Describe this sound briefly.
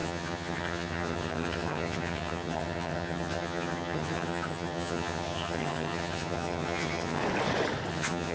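Wind and water noise with a low steady hum on a boat at sea.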